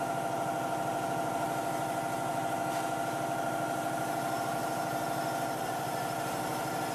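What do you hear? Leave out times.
AccTek AKM1325C CNC router running an automatic tool change at its linear tool rack: a steady machine hum with several held tones, broken by a few short hisses.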